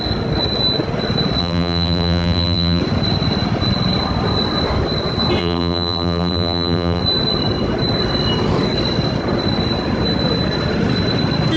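Motorbike riding in city traffic: steady engine and wind rumble with a thin high whine, and short high tones about five and a half seconds in and again near the end.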